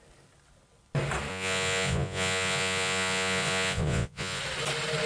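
DeWalt cordless drill/driver running steadily as it drives a screw through an aluminium mounting bracket into the wall. It starts about a second in, with a short sharp sound and a brief break about four seconds in.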